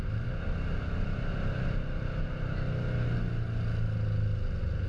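Exhaust note of a 2003 Subaru Impreza WRX STI's turbocharged flat-four through an HKS Carbon aftermarket exhaust, recorded right at the tailpipe: a loud, steady deep drone whose pitch eases slowly downward over the last few seconds.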